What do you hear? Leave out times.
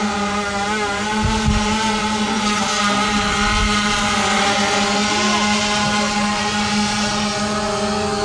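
A steady engine-like drone whose pitch wavers slightly.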